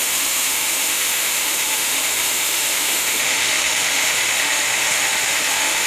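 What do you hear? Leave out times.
Band sawmill running, its blade cutting lengthwise through a teak log with a steady, loud mechanical noise.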